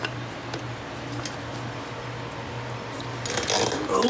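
Steel open-end wrenches working the nuts on a double-nutted hub stud: faint small clinks over a steady low hum, then a short burst of metal scraping and rattling near the end.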